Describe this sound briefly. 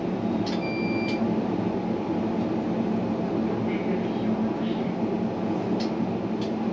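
Tram running along its line: a steady rumble with a constant low hum and scattered sharp clicks.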